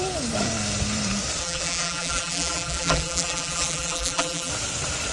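Chunks of pork sizzling as they sear in a stainless steel pot, stirred and pushed around with a wooden spoon. A few sharp knocks of the spoon against the pot come between about two and a half and four seconds in.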